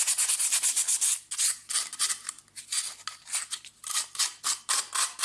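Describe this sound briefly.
Sandpaper scraped rapidly back and forth over a small cast-cement pot, smoothing the cured cement after the can mould has been cut away.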